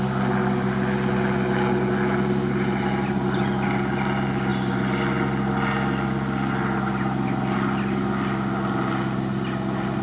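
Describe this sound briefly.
Tractor engine running steadily under load while pulling a McHale round baler through cut grass, growing slightly fainter as it moves away.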